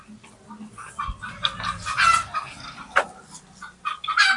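Chickens clucking, in several short calls, with one sharp click about three seconds in.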